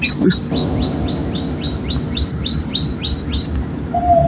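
A bird calling faintly: a run of quick, falling chirps, about four a second, that stops after three and a half seconds, then a lower, repeated call near the end. A brief low sound about half a second in.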